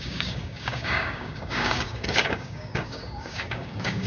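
Sheets of paper being handled and turned over: faint rustles and soft swishes, a few of them about one to two and a half seconds in.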